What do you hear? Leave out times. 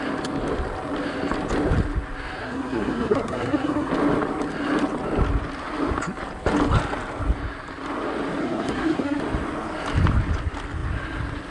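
Mountain bike ridden over dirt singletrack: tyres rolling on the trail with a steady hum, the bike rattling and thudding irregularly over bumps, and wind buffeting the microphone.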